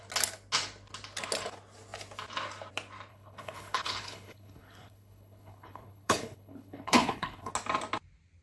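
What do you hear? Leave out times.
Hands handling a leather handbag and its packaging: scattered rustles, scrapes and small metal clicks and jingles from the bag's hardware.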